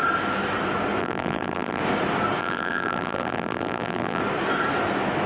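Knife paring and scraping a wooden Dala horse blank, a continuous rasping of the blade through the wood, with short squeaky tones that come and go as it cuts.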